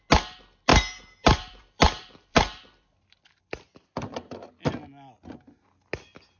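9mm pistol fired rapidly, five shots about half a second apart ending the string about two and a half seconds in.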